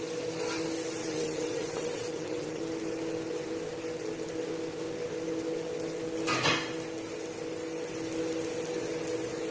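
Steady background hum and hiss, with one short metallic clack about six and a half seconds in as a metal spatula knocks against the cookware.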